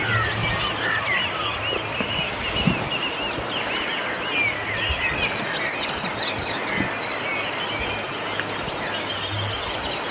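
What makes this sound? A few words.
birds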